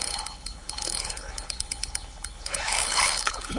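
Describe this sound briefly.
Fishing reel clicking in rapid ticks while a hooked carp is played on light line.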